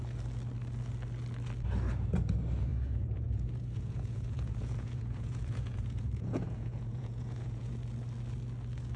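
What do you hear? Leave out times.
Hands crushing and crumbling reformed Easy Grip gym chalk in loose chalk powder: continuous soft crunching and crackling, with a few sharper cracks.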